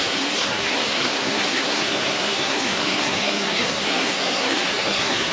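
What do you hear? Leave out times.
Small canyon waterfalls pouring into a rock pool.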